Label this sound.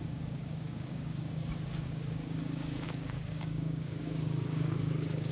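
engine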